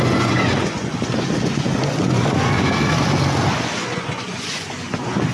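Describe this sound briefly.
Fishing boat's engine running, its pitch rising and falling several times as the throttle changes.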